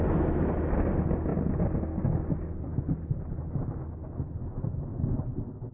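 Rolling thunder from a thunderclap, rumbling and slowly fading away with a rain-like hiss before it stops.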